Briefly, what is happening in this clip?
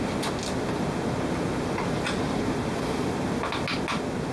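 Sharp, scattered clicks and taps of small plastic and metal laptop parts being handled during disassembly, in pairs.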